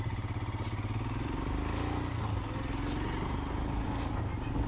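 Royal Enfield Himalayan's single-cylinder engine running as the motorcycle rides off, its rapid pulsing settling into a steady note that climbs in pitch as it picks up speed. A faint tick comes about once a second.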